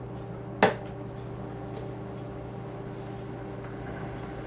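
A single sharp click about a second in, over a steady low hum: the tiny antenna connector snapping off the nettop's mini PCIe Wi-Fi card as its antenna leads are unplugged.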